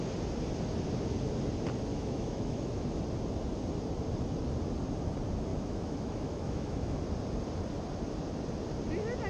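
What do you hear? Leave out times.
Ocean surf breaking on a sandy beach, mixed with wind buffeting the microphone as a steady low rush.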